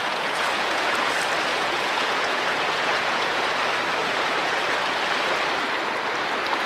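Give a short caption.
Steady outdoor ambience: an even rushing hiss with no wind rumble beneath it, unchanging throughout.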